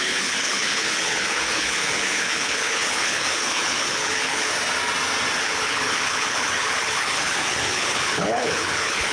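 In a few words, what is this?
steam shower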